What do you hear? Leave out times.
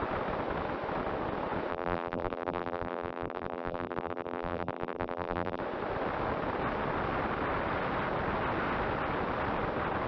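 Steady rushing of wind and propeller noise picked up by a camera on a Mini Talon RC plane in level flight, with a faint constant whine from its Sunnysky 2212 brushless motor.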